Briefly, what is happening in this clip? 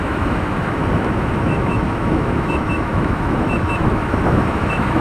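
Milbay MB-14GTX electric unicycle sounding its high speed-warning beeps, the alarm it gives at 22 and 23 km/h.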